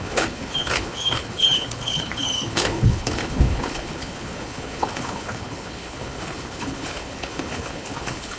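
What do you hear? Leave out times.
Fillet knife cutting through a northern pike's flesh along the Y bones on a cutting board: soft, irregular clicks and ticks.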